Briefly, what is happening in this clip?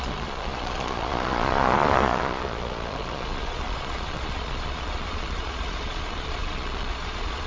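Heavy diesel engine idling steadily.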